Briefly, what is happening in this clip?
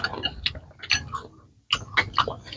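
People chewing crunchy star gooseberry salad, with spoons and forks clicking against the bowl.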